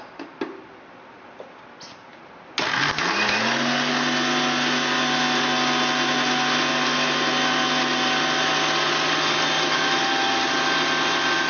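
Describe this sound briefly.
Electric mixer grinder grinding Marie biscuit pieces to powder in its steel jar. A few knocks come first as the jar and lid are set in place.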